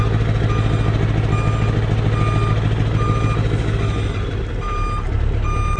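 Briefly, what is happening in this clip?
Scania 164L 580 V8 diesel with an open-pipe exhaust running at low revs, a steady deep drone that swells and eases a few times.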